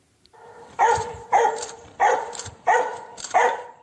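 A border collie search dog barking five times in a steady run, about one bark every two-thirds of a second.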